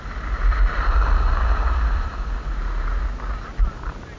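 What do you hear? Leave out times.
Skis hissing as they slide over snow, with wind buffeting the microphone in a low rumble.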